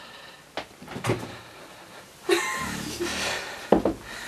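An interior door being handled and opened: several separate latch clicks and knocks, the sharpest near the end.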